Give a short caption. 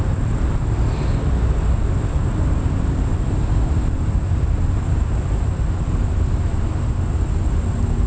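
Outboard motor running steadily: a loud, unbroken low drone.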